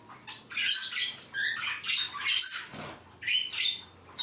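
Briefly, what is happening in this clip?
Small pet parrots chirping and squawking.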